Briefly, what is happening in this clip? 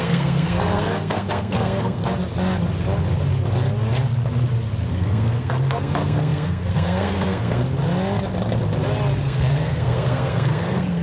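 A pack of enduro derby car engines racing at full throttle around a dirt track, several pitches rising and falling over one another. The din is loud and continuous.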